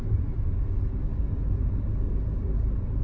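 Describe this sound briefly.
Steady low road rumble of a moving car, heard from inside the cabin.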